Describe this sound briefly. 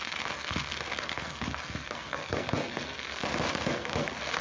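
Fireworks display.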